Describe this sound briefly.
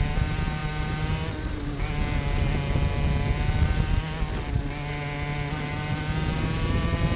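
Two-stroke racing kart engine at race pace, heard onboard: its high-revving note climbs as it accelerates and falls away into corners.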